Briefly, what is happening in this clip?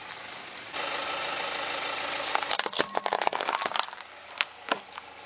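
A car's engine idling while its tyre rolls over hard plastic toys, with several bursts of sharp cracking and crunching as the toys break under the wheel.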